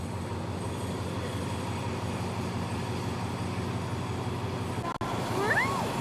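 Diesel freight train running past, a steady rumble with a low engine hum. About five seconds in, the sound drops out for an instant, then a short chirping call of quick rising and falling pitch sounds over the rumble.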